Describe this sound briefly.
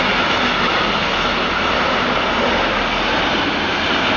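A train running past on the line: a steady noise of wheels on rails with a faint high whine.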